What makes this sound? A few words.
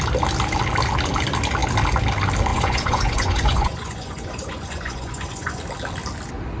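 trickling water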